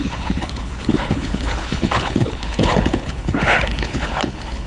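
Hoofbeats of a horse cantering over a show-jumping fence and away on grass, an irregular run of dull thuds that is loudest around the middle. A short hiss-like rush sounds about three and a half seconds in, over a steady low rumble.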